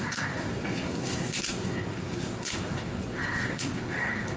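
A handful of light, sharp clicks and soft rustling as a hand pinches and scatters fresh coriander leaves over rice in a pan.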